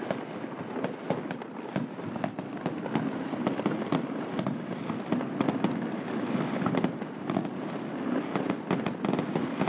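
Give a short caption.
Fireworks going off in a dense, continuous run of sharp bangs and crackles over a steady din.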